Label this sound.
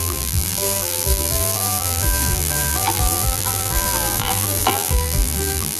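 frying pan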